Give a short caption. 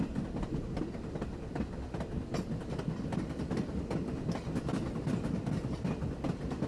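HO scale model trains running: a steady whirring rumble of wheels on track.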